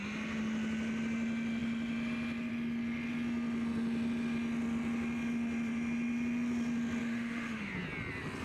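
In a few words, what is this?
concrete vibrator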